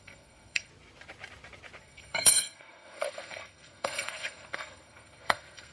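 A metal spoon clicking against a plastic bath bomb mould, with one sharp, ringing metallic clink about two and a half seconds in. After it come short bursts of gritty rustling as crumbly bath bomb mixture is scooped and packed into the mould by hand.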